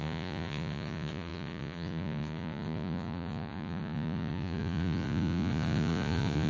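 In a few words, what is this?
vehicle engine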